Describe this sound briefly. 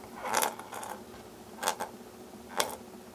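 Plastic syringe-style chocolate dispenser handled in a plastic cup of melted chocolate: a few short plastic scrapes and clicks.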